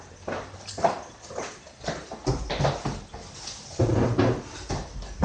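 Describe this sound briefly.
Scattered light knocks and taps.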